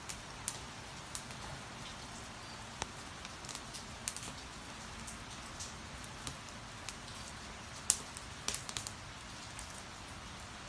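Steady rain falling, with irregular sharp crackles and pops from a wood fire of dry branches burning in a fire bowl; a cluster of louder pops comes about eight to nine seconds in.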